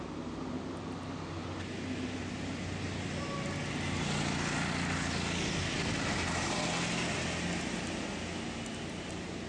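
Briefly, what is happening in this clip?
A motor engine running steadily.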